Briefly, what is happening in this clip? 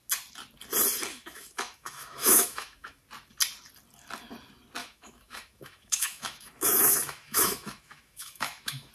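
Close-up mouth sounds of a person eating jjolmyeon noodles with leafy greens: wet chewing, smacking and slurping in short, irregular bursts, with several louder slurps or bites scattered through.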